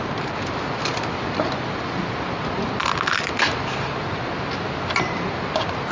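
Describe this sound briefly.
A series of sharp knocks or clacks over a steady background hiss.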